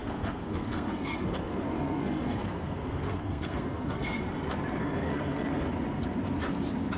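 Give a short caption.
Škoda 15T ForCity low-floor tram running past at close range.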